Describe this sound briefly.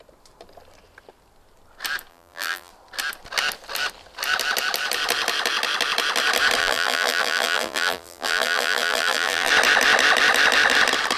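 Electric water gun's pump firing.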